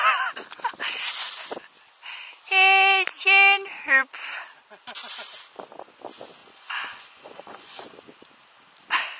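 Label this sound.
snow shovel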